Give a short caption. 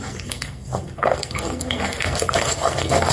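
Wire whisk beating eggs into a thick batter in a stainless steel bowl.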